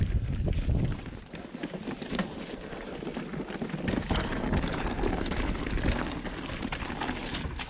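Mountain bike rolling over loose stones: tyres crackling on gravel and the bike rattling, with wind buffeting the camera's microphone, heaviest in the first second.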